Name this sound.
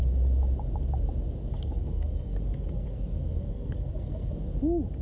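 human hooting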